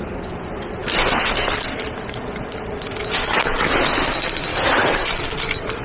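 A fishing rod and reel being handled: rustling and clatter in short bursts, with a sharp click about three and a half seconds in and a run of fine rapid ticks from the reel's mechanism soon after.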